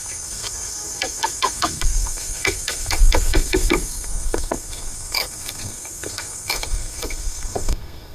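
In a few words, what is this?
bamboo tapping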